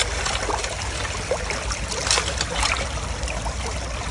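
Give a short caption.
Water running through an opened beaver dam, with a long-handled rake splashing and scraping through the shallow water and a few sharp knocks.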